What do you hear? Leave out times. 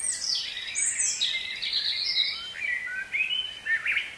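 Birds chirping and singing in bursts of quick, overlapping high notes, with short lulls between the bursts.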